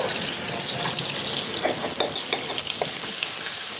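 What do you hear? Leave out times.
Butter and meat juices sizzling steadily in a frying pan around a seared roe deer loin with garlic and herbs.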